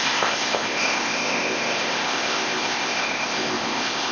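Steady, loud rushing noise of a radiator brass tank soldering line running, with a faint high whine through the middle.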